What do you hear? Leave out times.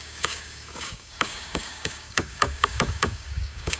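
Kitchen knife chopping fresh dill on a plastic cutting board.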